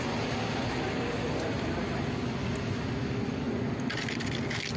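A steady low background rumble in an open parking area, broken about four seconds in and again near the end by two short clusters of light, quick clicks.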